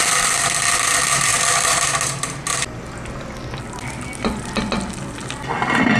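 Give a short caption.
Popcorn kernels poured from a cup into a pot of melted margarine, with a faint sizzle and the rattle of the kernels.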